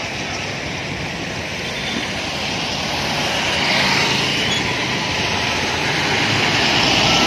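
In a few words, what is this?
bus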